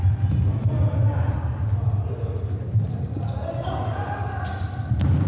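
Futsal ball being kicked on a wooden indoor court, a few sharp knocks over a low hall rumble, with short high sneaker squeaks and players calling out faintly.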